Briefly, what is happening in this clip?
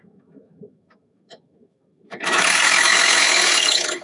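Weathered wooden balcony railing being wrenched loose by hand.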